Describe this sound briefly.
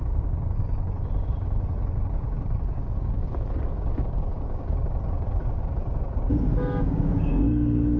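Motorcycle riding in traffic: a steady rumble of engine and road noise.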